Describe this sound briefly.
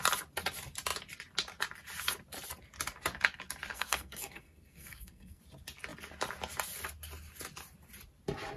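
Soft crinkling and rustling of plastic card sleeves and binder-page pockets as photocards are handled and slid in, with small clicks and taps.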